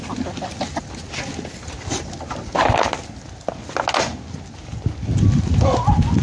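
Goats feeding in a farm pen, with two loud, sharp, short sounds about a second apart near the middle, then low rumbling near the end.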